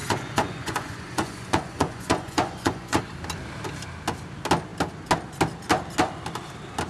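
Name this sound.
chopping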